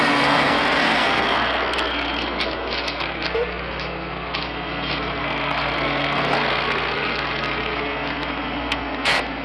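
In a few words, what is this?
tractor engine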